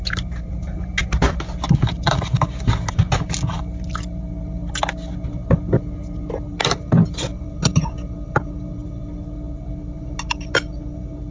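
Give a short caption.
Kitchen prep handling sounds: sharp knocks and clicks of eggs being cracked into a ceramic bowl and jars and utensils set down and picked up.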